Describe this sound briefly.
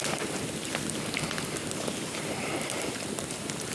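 Log campfire crackling.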